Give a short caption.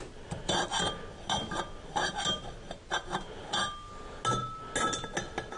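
Steel vernier caliper jaws clinking and scraping against the bore of a steel Zetor cylinder liner as its diameter is measured: about a dozen light metallic clicks, some with a brief ring.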